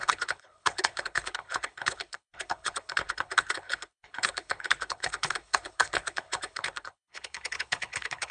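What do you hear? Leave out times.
Rapid typing on a keyboard, runs of quick keystrokes broken by four short pauses, in step with text appearing letter by letter.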